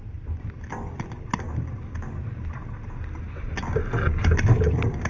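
Wind rumbling on the camera microphone, with scattered clicks and knocks from a sailing skiff's mast, boom and rigging being handled. It gets louder about three and a half seconds in.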